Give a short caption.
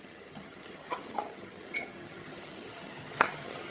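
Chopped green onions being scooped by hand into a small ceramic bowl on a plastic cutting board: a few light clinks and knocks of the bowl.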